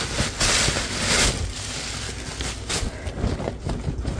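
Gift wrapping rustling and crinkling as a present is handled and pulled open by hand, with a couple of louder rustles about a second in.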